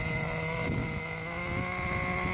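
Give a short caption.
Radio-controlled drift car's motor whining, its pitch rising and falling with the throttle as the car slides around on concrete.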